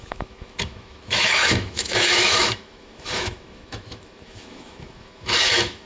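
Rubbing and scraping noise, three bursts of about half a second each: a phone brushing against wet leaves and the terrarium glass as it is pushed in among the plants.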